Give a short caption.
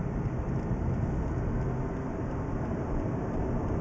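Mazda RX-8's rotary engine and road noise heard inside the cabin as a steady drone while the car is driven onto the motorway.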